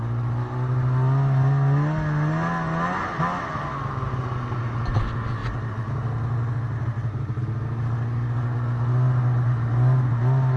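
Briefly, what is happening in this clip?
2002 Arctic Cat ZR 800 snowmobile's two-stroke twin engine running under way, its pitch rising and falling several times as the throttle is worked.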